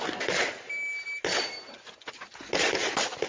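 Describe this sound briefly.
Glock 34 9 mm pistol fired rapidly in quick strings of shots, with short gaps as the shooter moves between positions.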